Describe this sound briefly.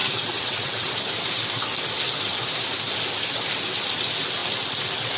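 Small waterfall splashing down over rocks: a steady rush of falling water.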